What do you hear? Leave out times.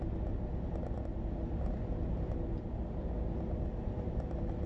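Cab noise of a moving semi-truck: a loud, steady low rumble of engine and road with a constant hum over it.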